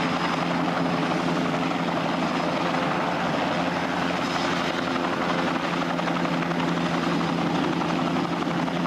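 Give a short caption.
Light helicopter coming in low and descending to land, its rotor and engine running with a steady, unbroken sound and a steady whine.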